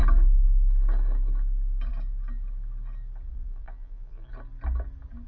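A tufted titmouse landing on the metal feeder perch right by the microphone with a loud thump, followed by a low rumble that slowly fades. Short irregular clicks and taps follow as the bird moves and pecks on the perch and mount, with a smaller knock about four and a half seconds in.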